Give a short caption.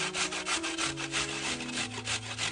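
Raw carrot grated on a stainless-steel box grater.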